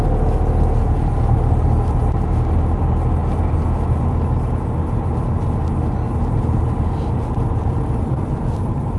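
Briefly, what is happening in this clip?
Car driving along a road, heard from inside the cabin: a steady low rumble of engine and tyres.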